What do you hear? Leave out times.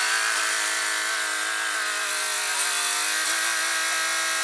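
Loader tractor's engine running steadily.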